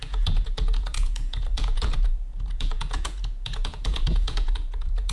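Typing on a computer keyboard: a quick, uneven run of keystrokes with short pauses, over a low steady hum.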